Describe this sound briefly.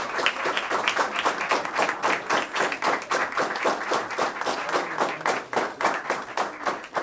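Audience applauding, with individual claps standing out sharply.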